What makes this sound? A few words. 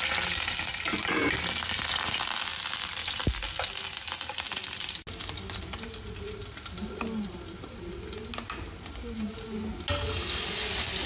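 frying pan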